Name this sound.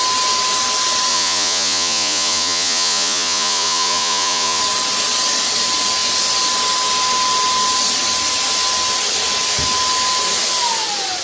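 paint sprayer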